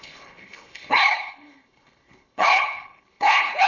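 A dog barking three times, in short loud barks spaced about a second apart; the last one trails off falling in pitch.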